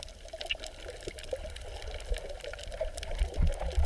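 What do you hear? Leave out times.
Underwater water noise around a diving camera: a low, muffled rumble with scattered crackling clicks.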